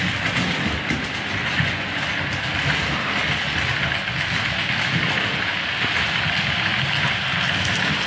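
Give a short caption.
H0-scale Piko SU45 model diesel locomotive and its coaches running on the layout track.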